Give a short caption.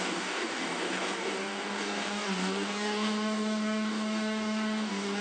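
Electric mixer grinder running with its small stainless-steel dry-grinding jar, grinding roasted dry red chillies, cumin seeds and turmeric into powder.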